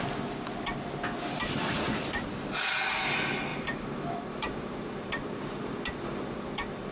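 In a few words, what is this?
clock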